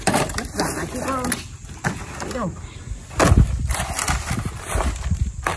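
Thin dry wood veneer sheets handled and stacked by hand: a dry rustling with a few sharp clacks as the sheets strike one another, the loudest about three and a half seconds in, under low talk.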